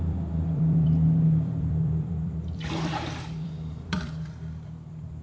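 Water being scooped with a stainless steel bowl from a basin of soaking sliced bamboo shoots, bailing off the soaking water. It sloshes, with a loud splash of poured water about two and a half seconds in and a sharp clink of the metal bowl a second later, over a steady low hum.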